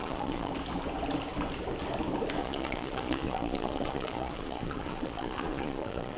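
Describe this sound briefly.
Dry ice bubbling in water inside a small cauldron: a steady, dense gurgling and fizzing as the ice boils off into fog.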